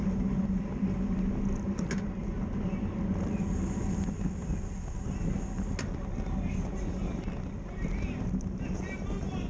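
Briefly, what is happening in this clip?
Steady wind rush over a bike-mounted camera's microphone, with tyre and road noise from a road bike ridden at race speed, about 35 to 45 km/h.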